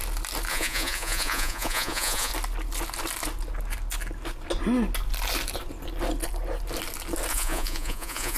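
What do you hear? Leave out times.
Raw iceberg lettuce bitten and chewed close to the microphone: crisp crunching in repeated bouts of louder bites between stretches of chewing.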